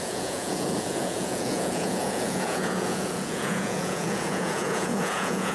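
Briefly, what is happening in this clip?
EGO HPW2000E cordless battery pressure washer spraying a high-pressure fan jet of water onto a deck: a loud, continuous hiss that changes in tone now and then.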